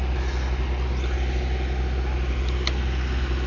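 A steady, low engine hum running without change, with a couple of faint clicks.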